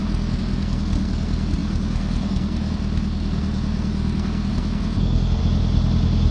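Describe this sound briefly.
Ford 8N tractor's four-cylinder flathead petrol engine running steadily under way, on a newly fitted replacement carburetor.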